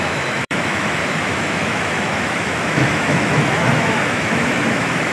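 Steady rushing noise of floodwater and heavy rain. The sound drops out for an instant about half a second in.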